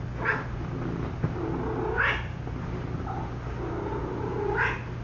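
A cat meowing faintly, three short calls a couple of seconds apart, with a couple of small clicks.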